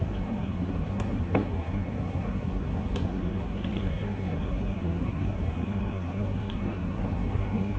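Steady machine hum, like a fan or air conditioner running. Over it come a few faint clicks and taps from a screwdriver working a wire into the screw terminal of a push-button switch's contact block.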